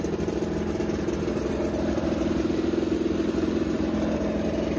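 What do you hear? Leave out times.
Mercury 950SS inline-six two-stroke outboard running steadily, broken by three short drops.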